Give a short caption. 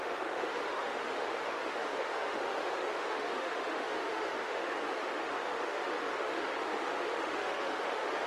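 Wide, shallow river flowing over stones and small riffles: a steady, even rush of water.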